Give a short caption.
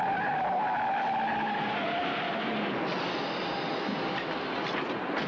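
A tractor-trailer truck and a pursuing car driving hard and skidding on a gravel shoulder, with tyres squealing.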